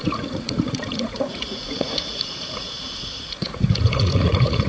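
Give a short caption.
Scuba diver breathing through a regulator underwater: a short hiss of inhaled air.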